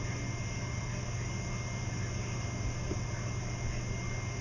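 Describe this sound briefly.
Steady rushing hum of an insulation blowing machine pushing loose-fill insulation through a flexible hose.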